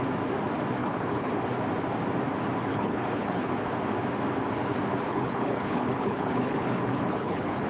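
Whiteboard eraser rubbing across a whiteboard, wiping marker writing off the board, heard as a steady scrubbing hiss.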